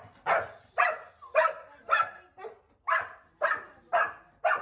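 Chocolate Labrador retriever barking angrily in a steady run of loud barks, about two a second.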